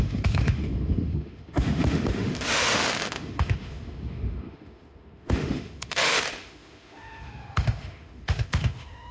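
Aerial fireworks display: shells bursting with sharp bangs, several in quick clusters and others spaced a second or two apart, with two brief hissing rushes in between.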